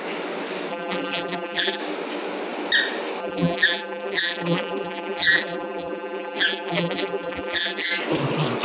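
A plush squeaky carrot dog toy squeaking in short, high squeaks, about eight times at roughly one a second, as a miniature pinscher bites down on it. Near the end comes a scuffle of clicks and rustling as the toy is tugged about.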